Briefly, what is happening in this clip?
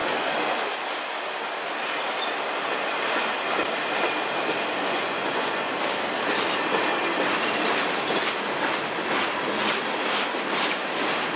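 Freight train cars rolling past in a steady, loud clatter of steel wheels on rail.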